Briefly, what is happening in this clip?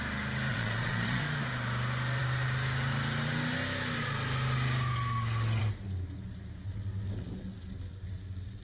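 1979 Chrysler Cordoba's 360 V8 revving hard while doing burnouts, rear tyres spinning and squealing on the pavement.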